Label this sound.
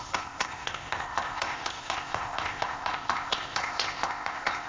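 clapping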